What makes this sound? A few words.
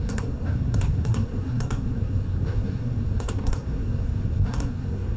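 computer keyboard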